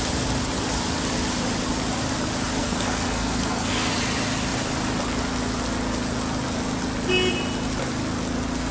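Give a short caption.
Batter sizzling as it is poured onto a hot takoyaki griddle, over a steady low hum and street traffic noise. A few light clicks and taps come through now and then.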